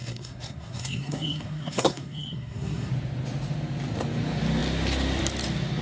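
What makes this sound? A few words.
vehicle engine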